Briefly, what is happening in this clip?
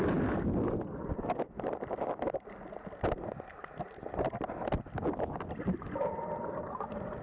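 Water sloshing and bubbling around an underwater camera while snorkeling, heard muffled through the camera housing, with many small clicks and knocks.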